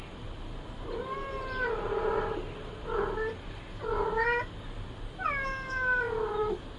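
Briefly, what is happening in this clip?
Adult cat meowing over and over.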